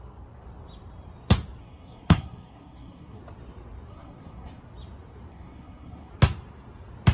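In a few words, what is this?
basketball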